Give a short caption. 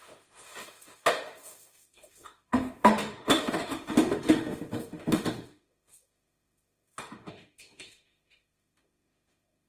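Cloth rag rubbing and wiping over the metal inside an oil boiler's casing.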